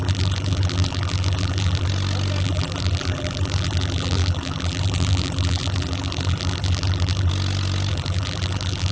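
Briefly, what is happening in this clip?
McCormick-Deering Super M tractor's four-cylinder gasoline engine running at a steady pace while travelling in road gear, heard close up from the driver's seat.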